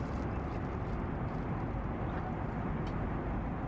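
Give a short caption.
Steady cabin noise inside an Airbus A330 airliner in flight: the constant rush of airflow and engines heard from a window seat.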